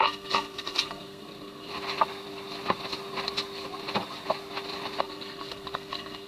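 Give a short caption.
Wire whisk stirring flour into a dough in a plastic bowl: scattered light taps and scrapes.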